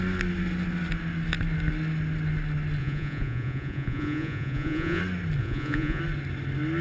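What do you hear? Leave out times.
Arctic Cat snowmobile engine running, heard from on board, its pitch wavering up and down with the throttle over a steady hiss. A few sharp clicks and knocks come through now and then.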